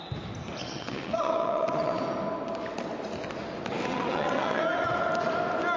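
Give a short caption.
Futsal being played on a hard indoor court: sharp ball kicks, bounces and footfalls ring in a reverberant hall.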